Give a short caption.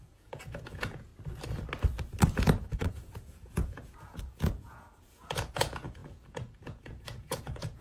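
Handling noise from a hand fumbling in a tight gap behind furniture: irregular knocks, clicks and rustling.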